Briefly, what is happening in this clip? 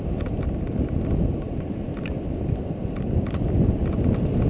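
Wind buffeting a GoPro's microphone during a downhill ski run, a loud low rumble mixed with skis scraping over snow.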